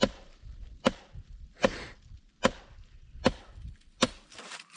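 Firewood being chopped: about seven sharp blows at a steady pace, just under a second apart.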